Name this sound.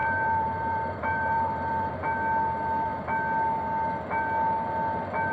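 level crossing alarm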